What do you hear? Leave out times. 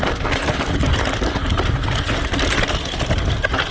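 Mountain bike ridden over a dry, stony dirt trail: tyres crunching on gravel and loose stones, with the bike rattling and knocking over bumps, and a low rumble of wind on the microphone.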